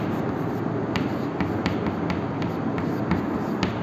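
Chalk writing on a chalkboard: a string of about ten irregular sharp taps and short scratches as letters are written, over a steady hiss.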